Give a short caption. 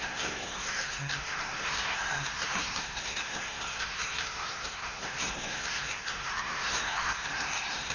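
A slot car running on a plastic track.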